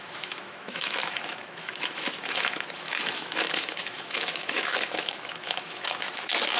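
A plastic zip-top bag crinkling as it is handled, in irregular rustles, with one loudest crinkle about six seconds in.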